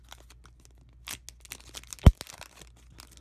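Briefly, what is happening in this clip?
Foil wrapper of a Pokémon trading-card booster pack crinkling and tearing as it is opened by hand.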